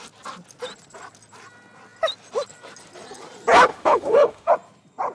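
Dogs barking, with scattered short calls and then a burst of loud barks about three and a half seconds in.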